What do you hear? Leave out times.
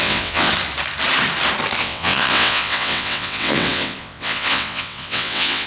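Sourdough bread crust and crumbs crunching and crackling under leather boots as they step on and grind the loaf into the floor. The crackling is irregular and continuous, with a few louder crunches.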